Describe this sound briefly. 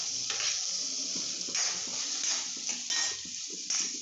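Chopped carrots, beans and onions frying in oil in a wok, sizzling steadily.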